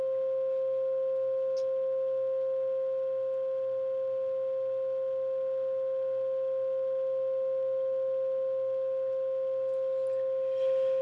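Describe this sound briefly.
A steady 528 Hz tone with a fainter tone an octave above it, unchanging throughout.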